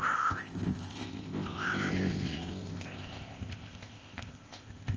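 A motor vehicle passing close by on the road: its engine hum rises to a peak about two seconds in and then fades, with two short higher-pitched sounds near the start and at the peak. A jogger's rhythmic footsteps on asphalt run beneath it.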